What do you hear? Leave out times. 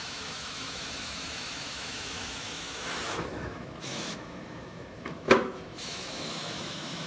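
Carpet-cleaning extraction wand giving a steady hiss of spray and suction as it is worked over carpet.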